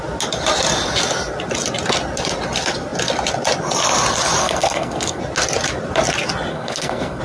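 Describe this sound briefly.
Plastic utensil stirring glue slime in a plastic tub as the borax activator is mixed in, making quiet, irregular clicks and scrapes against the tub.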